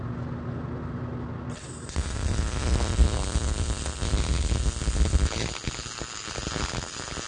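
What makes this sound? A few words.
MIG welder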